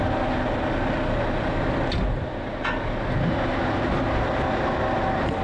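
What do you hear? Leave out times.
Volvo A40 articulated dump truck's 13-litre diesel engine running steadily as the truck travels over a gravel road.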